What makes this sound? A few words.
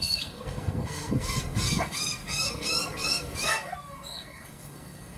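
cockatoo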